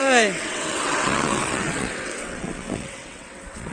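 A vehicle passing on the road, its tyre and road noise swelling and fading over about two seconds, with wind on the microphone. A short falling vocal sound comes right at the start.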